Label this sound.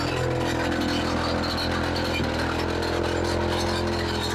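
rock drill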